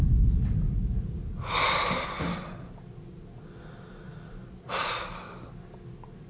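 A man breathing hard: two loud breaths about three seconds apart, after a low rumble fades out at the start.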